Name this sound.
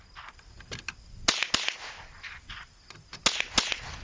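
rifle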